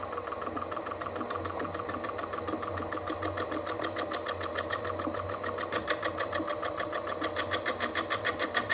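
Holbrook C8 metal lathe running under a cut with a high-speed-steel tool, with a rapid, even pulsing that grows stronger about five and a half seconds in. The cut is noisy.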